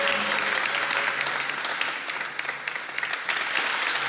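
Audience applauding, the clapping thinning a little in the middle and picking up again near the end.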